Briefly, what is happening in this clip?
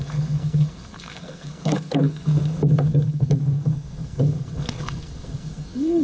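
Spinning reel being wound in spells as a lure is retrieved, a low hum that starts and stops.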